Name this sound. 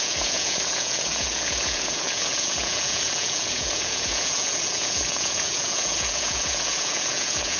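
frying fish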